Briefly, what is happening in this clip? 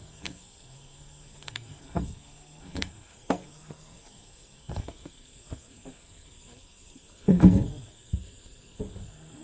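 Insects buzzing steadily in a high, even drone, broken by scattered sharp knocks.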